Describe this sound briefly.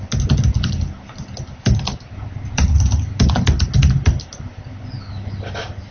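Typing on a computer keyboard: quick runs of keystroke clicks.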